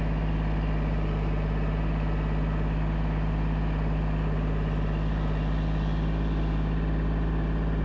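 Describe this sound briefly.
Compact tractor's diesel engine running at a steady speed.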